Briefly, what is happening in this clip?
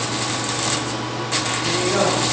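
Stick (SMAW) welding arc burning steadily as a coated electrode is run along the joint, making a continuous crackling hiss over a faint steady low hum.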